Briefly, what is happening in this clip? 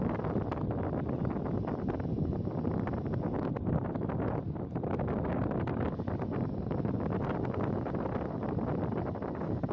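Wind rushing over the microphone of a camera moving at cycling speed alongside road cyclists: a loud, steady buffeting noise.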